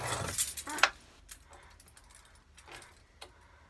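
A bunch of keys jangling in a small child's hands for about a second, ending in a sharp click, then a few faint clicks.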